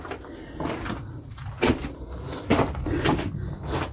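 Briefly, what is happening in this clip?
Irregular footsteps crunching and knocking on a gravelly, rocky trail, over a low steady rumble.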